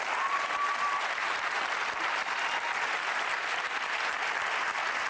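Studio audience applauding steadily, with one short high call or whistle rising out of the clapping about half a second in.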